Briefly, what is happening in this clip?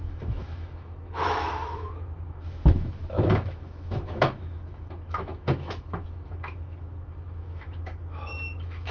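Scattered knocks, bumps and rustling of a person climbing down through a deck hatch into a fibreglass boat hull and moving about inside, over a low steady hum.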